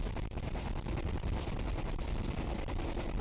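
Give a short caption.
Passenger train running at speed, heard from outside the carriage: a steady, very loud rumble of the running train mixed with wind buffeting the microphone.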